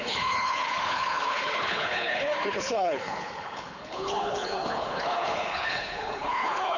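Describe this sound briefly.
A basketball bouncing on a hardwood gym floor during play, with players and spectators calling out, all echoing in the gym.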